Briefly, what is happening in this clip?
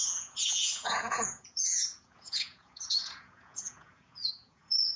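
Young long-tailed macaque screaming in distress.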